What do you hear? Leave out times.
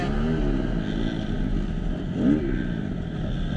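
Kawasaki KX250F four-stroke motocross bike heard onboard, its engine revving up and down repeatedly through the gears, with the engines of other motocross bikes close by rising and falling over it.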